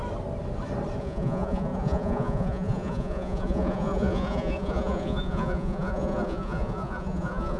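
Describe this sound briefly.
Waterfowl calling over and over in a continuous chatter of short calls, over a steady low rumble.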